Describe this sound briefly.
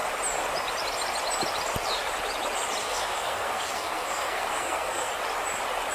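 A shallow stream running over stones, with scattered high chirps of birds or insects.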